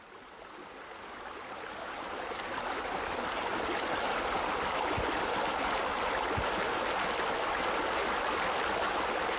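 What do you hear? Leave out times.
Steady rush of flowing water, like a fountain or spillway pouring into a pool.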